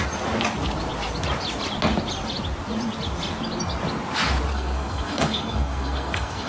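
Taekwondo poomsae movements: about six sharp snaps and swishes, spaced irregularly, from the uniform and quick steps on concrete paving, with faint bird chirps behind.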